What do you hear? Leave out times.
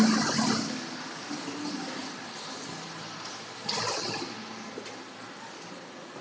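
Water rushing and splashing as a Honda Fit hatchback rolls out across wet pavement, with several louder surges of splashing noise over a steady background.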